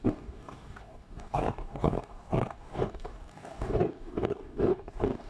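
Close-miked crunching of frozen flavoured ice cubes being chewed, about two sharp crunches a second.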